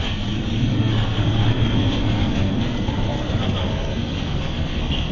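Steady low rumble and rushing noise of a ship driving through heavy storm seas, with wind and breaking waves over the bow.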